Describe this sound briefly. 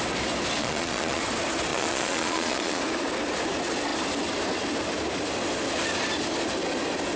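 Freight cars of a manifest train rolling past: a steady rumble of steel wheels on the rails, with the repeated clack of wheels over rail joints.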